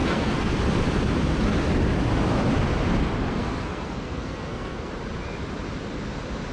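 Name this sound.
ocean surf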